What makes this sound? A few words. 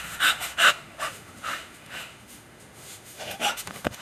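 dog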